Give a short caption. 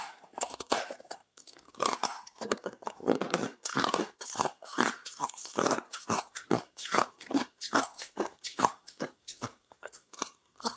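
A person biting into and chewing chunks of white ice close to the microphone.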